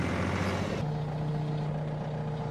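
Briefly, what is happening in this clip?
Forklift engine running while driving, its note shifting up and down.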